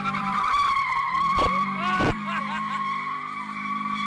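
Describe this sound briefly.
FSO Polonez's tyres squealing loudly and steadily as the car drifts around on asphalt, the engine running under load beneath.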